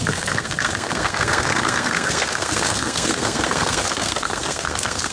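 Hooves of a herd of zebras galloping across a dusty road: a dense, continuous pattering clatter.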